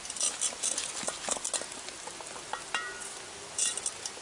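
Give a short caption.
Handling of a backpacking canister stove and gas canister.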